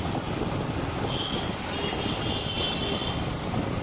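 Wind rushing over the microphone and engine noise from a moving two-wheeler riding through traffic. There are a few brief high-pitched squeals about one and a half seconds in, and again between two and three seconds in.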